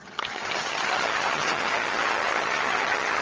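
Audience applauding, starting about half a second in and building to a steady level.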